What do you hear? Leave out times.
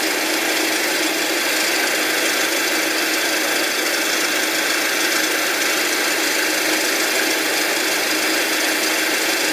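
Jeep Wrangler Rubicon engine running with a steady rattling clatter, the abnormal noise being recorded.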